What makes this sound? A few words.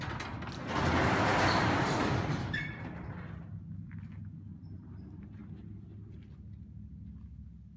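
garage door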